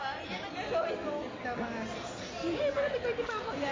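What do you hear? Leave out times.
Several people chatting and talking over one another at a table.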